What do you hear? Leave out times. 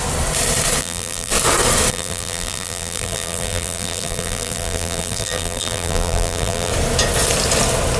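Green onions, aromatics and beef frying in hot oil in a stainless steel pot: a steady sizzle with scattered short clicks and taps of food and utensils against the pot.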